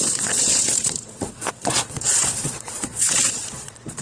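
Fibreglass deck skin of a sailboat being peeled up by hand off its wet plywood core, tearing away in rasping bursts: a long one over the first second, then three shorter ones.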